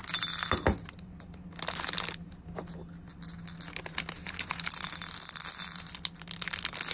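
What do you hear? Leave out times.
Clear plastic bead bag crinkling as it is handled and pulled open. Small plastic star beads rattle and clink inside it.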